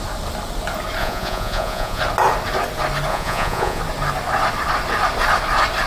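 Boiling sauce bubbling in a nonstick frying pan while cornstarch slurry is stirred in with a spatula to thicken it, with soft scraping. A single sharp knock about two seconds in.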